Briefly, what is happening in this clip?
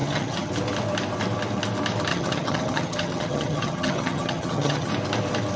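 Bakery spiral dough mixer running steadily, its motor humming and the hook and bowl giving a fast, even rattle as it works a large batch of bread dough that is still shaggy and floury, early in the mix.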